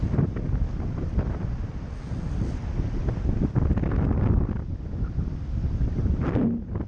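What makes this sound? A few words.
wind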